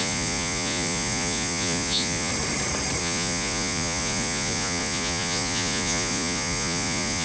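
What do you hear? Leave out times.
Thin stream of water running from a bathtub spout into an empty tub: a steady, even splashing hiss, broken by a few brief sharp ticks.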